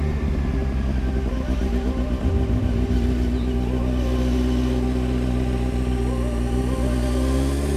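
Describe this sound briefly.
A motor vehicle's engine running steadily under way.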